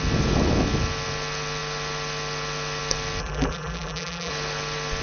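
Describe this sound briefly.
Steady electrical mains hum, with two brief low, muffled sounds.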